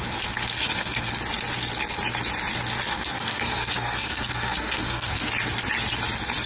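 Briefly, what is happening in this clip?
Batter-coated mushroom pieces deep-frying in hot oil in a steel pan: a steady, busy sizzle with constant small crackles as the batter cooks.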